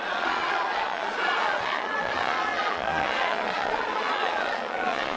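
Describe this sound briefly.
Boxing crowd in a large hall shouting and cheering on the fighters, many voices at once.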